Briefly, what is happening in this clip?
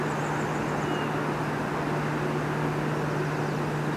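Railway station ambience: a steady low hum over a constant background noise.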